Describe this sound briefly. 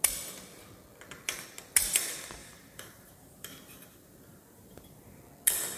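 Scissors snipping through the thin wires of galvanized cage mesh: about a dozen sharp metallic clicks at irregular intervals, some in quick pairs, each with a brief ringing tail.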